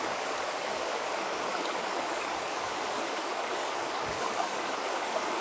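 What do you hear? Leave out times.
Shallow river running over a gravel bed: a steady rush of flowing water.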